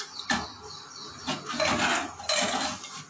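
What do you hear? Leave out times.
A steel ladle stirring watery curry in a metal pressure cooker, with liquid swishing and a few clinks of the ladle against the pot's side.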